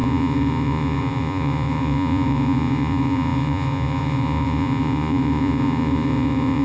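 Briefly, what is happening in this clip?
Beechcraft King Air 100 twin turboprop in flight, heard from inside the cockpit: a steady, loud propeller and engine drone with a strong low hum.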